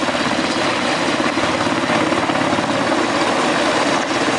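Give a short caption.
Rescue helicopter hovering close overhead: the steady, loud rotor and turbine noise of a helicopter during a winch rescue.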